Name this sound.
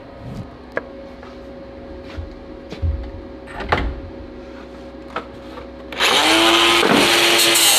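angle grinder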